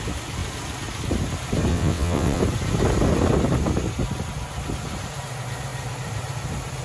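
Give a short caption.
Land Rover 110's Rover V8, fitted with tubular headers and a Holley carburettor, idling steadily.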